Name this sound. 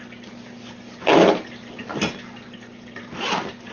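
metal objects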